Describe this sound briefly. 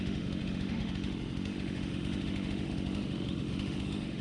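Stihl MS 362 two-stroke chainsaw at full throttle cutting through a spruce trunk, its pitch wavering under load.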